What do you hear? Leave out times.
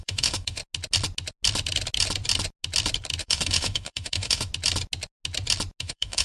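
Typing on a computer keyboard: a rapid, steady run of keystrokes with a few brief pauses between commands.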